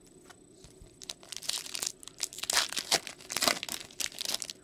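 A foil trading-card pack (2024 Bowman Baseball Hobby) being torn open and crinkled by hand. A dense run of sharp crackles starts about a second in and stops just before the end.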